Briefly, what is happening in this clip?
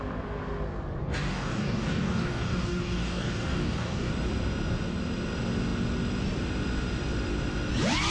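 FPV quadcopter's brushless motors and propellers. A low rushing noise comes first.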